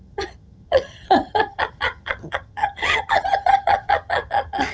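Women laughing together: a long run of quick, short laughs, about five a second.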